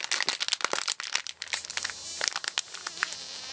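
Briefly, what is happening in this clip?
A puffed-up plastic snack bag being squeezed and handled, crinkling. Dense crackles come first.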